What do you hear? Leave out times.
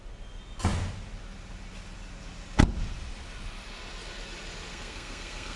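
The door of a Jeep Wrangler being handled and shut.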